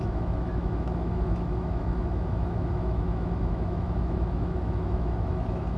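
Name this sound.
cat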